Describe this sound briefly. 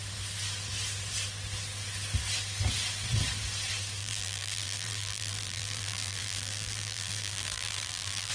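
Food sizzling in a hot pan while it is stir-fried, with a spatula scraping and clinking against the pan and a few sharp knocks along the way. A steady low hum sits underneath.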